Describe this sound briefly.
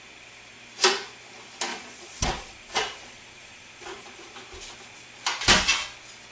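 A metal power inverter case being lifted and set down in its styrofoam packing: a series of irregular knocks and scrapes.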